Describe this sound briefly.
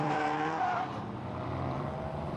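Drift pickup truck's engine revving up and down as it slides through a cone course, with tyres squealing on the asphalt.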